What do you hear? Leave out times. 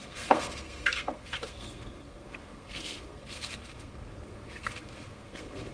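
Fresh leaves rustling and crinkling as they are pressed by hand into the neck of a metal pot, in short scattered strokes.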